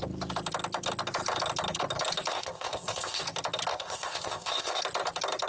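Honda Grand's air-cooled single-cylinder four-stroke engine running with a fast, even ticking over a faint low hum. It is being run to check that the oil pump is circulating oil.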